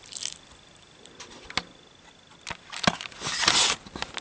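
Handling noise: a few light clicks and taps, then a short rustle of fabric and a sharp knock near the end as the camera is picked up and moved.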